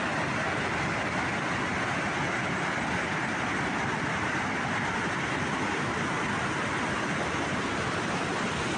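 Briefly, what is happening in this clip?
Waterfall rushing.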